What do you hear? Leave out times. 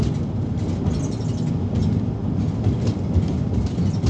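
Inside a Van Hool NewA360 bus cruising at steady speed: a constant low engine drone mixed with tyre and road noise, with occasional faint clicks.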